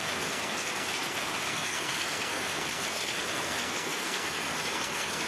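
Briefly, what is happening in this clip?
Power loom with a jacquard head running at full speed: a loud, steady, fast mechanical clatter that never lets up.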